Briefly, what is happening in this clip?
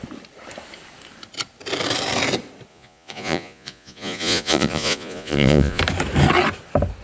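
Gloved hands handling a hard plastic interior trim panel and the floor carpet beneath it, giving irregular rubbing and scraping noises in short bursts.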